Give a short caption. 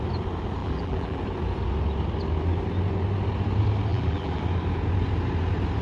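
Wind rumbling on the microphone over a steady background of distant motor noise.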